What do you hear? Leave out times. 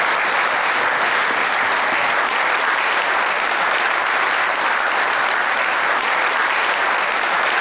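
Audience applauding steadily and at an even level throughout, a dense, continuous clapping.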